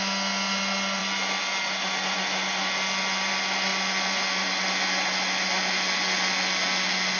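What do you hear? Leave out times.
Vacuum cleaner motor running steadily at full speed with a high whirring hiss over a low hum.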